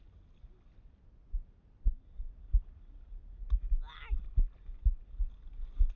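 Water sloshing and knocking against a waterproof action camera at the water's surface, giving irregular low thumps that grow busier from about one and a half seconds in. A brief voice-like call cuts in about four seconds in.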